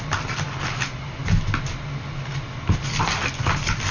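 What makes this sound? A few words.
desk handling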